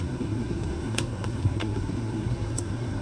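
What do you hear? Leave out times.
LEGO plastic bricks clicking as they are handled and pressed together.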